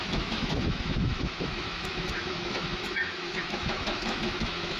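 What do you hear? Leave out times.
Plastic bag rustling and small plastic tap parts clicking and knocking as they are handled, over a steady mechanical hum.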